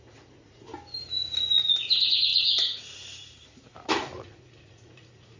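A loud, high squeak: a slightly falling whistle that breaks into a fast trill. About three and a half seconds in, a metal clank of an aluminium pot lid being handled on the pot.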